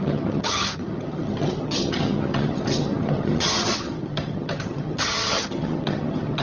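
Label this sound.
electric screwdriver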